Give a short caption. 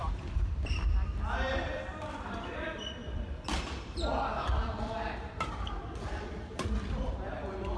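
Badminton rally: irregular sharp smacks of rackets hitting the shuttlecock, echoing in a large sports hall, over people talking.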